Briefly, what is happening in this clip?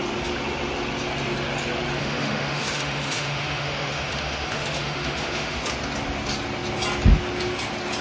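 American Bully puppies lapping milk from stainless steel bowls: wet lapping with scattered small clinks of metal, over a steady hum.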